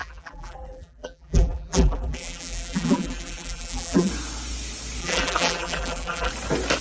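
A plastic bag of food being handled, crinkling in short scattered rustles and clicks, after two sharp knocks; a steady hiss starts suddenly about two seconds in.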